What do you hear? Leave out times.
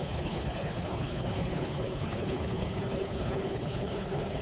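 Rubber-tyred MP05 metro train running through a tunnel, heard from its front cab.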